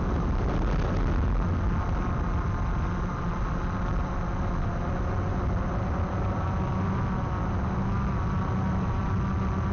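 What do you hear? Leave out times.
Walkera QR X350 Pro quadcopter's brushless motors and propellers running steadily in flight, picked up close by its onboard camera as a loud hum of several steady tones over a low rumble.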